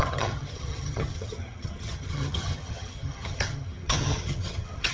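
Plastic shaker bottle having its lid fitted, with a few sharp clicks, then thuds and knocks as the bottle is handled on a counter. The loudest knock comes about four seconds in.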